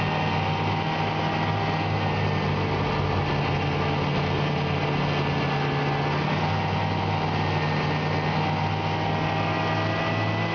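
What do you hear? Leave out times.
Snowmobile engine running under way, heard from the rider's seat: loud and steady.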